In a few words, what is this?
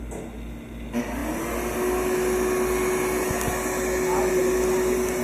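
vacuum cleaner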